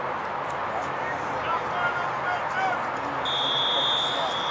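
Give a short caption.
Sideline chatter and crowd voices murmuring at a football field, with referee's whistle blasts.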